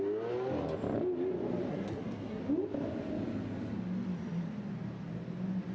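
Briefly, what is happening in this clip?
Lamborghini Aventador V12 engines driving at low, steady revs with a loud, even drone.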